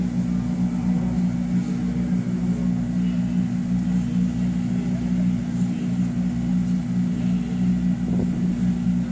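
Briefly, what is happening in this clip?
A steady low engine hum, unchanging in pitch and level throughout.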